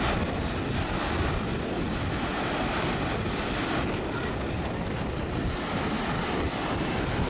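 Storm surf: heavy waves breaking and washing up the beach in a steady rush of noise, with wind buffeting the microphone. The sound cuts out for an instant near the end.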